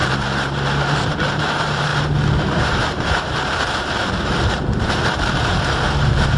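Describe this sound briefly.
Heavy wind-driven rain pounding on a car's windshield and roof, heard from inside the cabin as a dense, steady hiss, with gusts of wind buffeting the car.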